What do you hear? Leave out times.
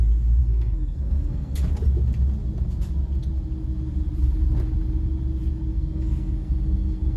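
Scania CN270UB city bus heard from the driver's cab: the diesel engine pulls away and accelerates, its pitch rising and falling again and again as the automatic gearbox goes through the gears, over a steady low road rumble.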